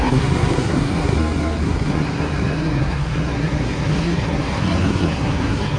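Steady road traffic noise: an even, low rumble with no distinct events standing out.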